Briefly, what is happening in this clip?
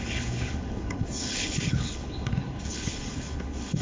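Footballs being struck in a shooting drill.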